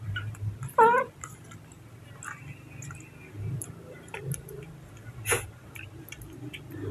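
A baby monkey gives one short squeaky call with a wavering pitch about half a second in. Faint clicks of a metal spoon against a plastic feeding bowl follow, with one sharper tick about halfway through.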